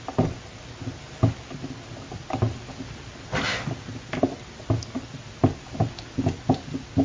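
Silicone spatula stirring lumps of mango and shea butter into oil in a plastic tub to melt them: soft, irregular knocks of the spatula against the tub, with a brief swish a little under three and a half seconds in.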